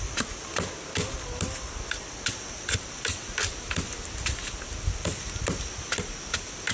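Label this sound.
knife chopping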